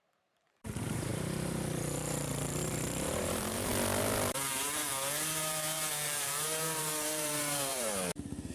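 Two-stroke enduro motorcycle engine revving hard under load, its pitch swinging up and down, starting abruptly about half a second in. Near the end the revs drop to a lower, choppy note.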